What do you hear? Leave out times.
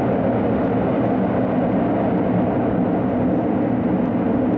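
ATR 72-600 turboprop airliner's two Pratt & Whitney PW127 engines and propellers during landing.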